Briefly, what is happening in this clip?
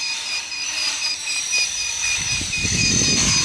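Electric RC helicopter (T-Rex 450 clone) with its motor, gears and rotor blades whining and whirring.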